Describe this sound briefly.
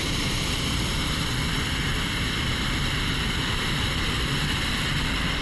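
Hot air balloon's propane burner firing.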